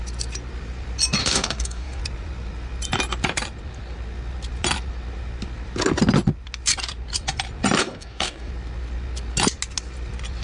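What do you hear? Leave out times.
Small steel transformer laminations, pliers and metal parts clinking and tapping on a work tray as a small transformer is pried apart by hand. Irregular sharp clicks and clatter, with a few louder knocks, over a steady low hum.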